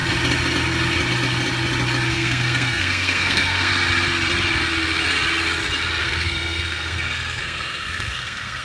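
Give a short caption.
Small nitro glow engine of an Align T-Rex 600N RC helicopter running at idle, a steady buzzing drone.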